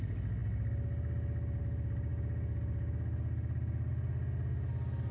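Subaru WRX STI engine running at a steady speed, a loud, deep, even throb. It cuts off just before the end.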